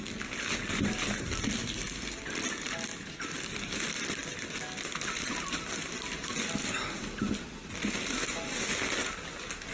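Plastic courier mailer bag crinkling and rustling as it is torn open and a cardboard box is slid out of it. There is a louder burst of crinkling shortly before the end, then a thump.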